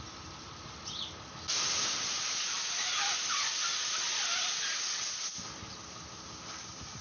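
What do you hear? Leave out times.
Compressed air hissing through an air-hose chuck into a truck tyre being inflated.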